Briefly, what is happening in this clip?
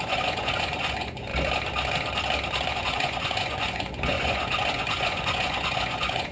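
A hand-cranked valve lapping tool turns a Tecumseh HSK70 valve against its seat, giving a steady scratchy grinding of valve on seat through lapping compound, mixed with the whir of the tool's gearing.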